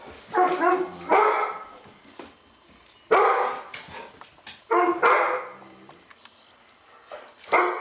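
A dog barking, about seven single barks at uneven gaps, some in quick pairs; the barking stops near the end.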